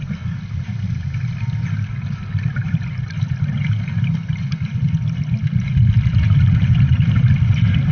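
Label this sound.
scuba bubbles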